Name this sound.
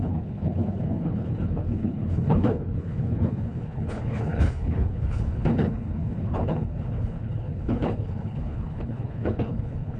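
electric train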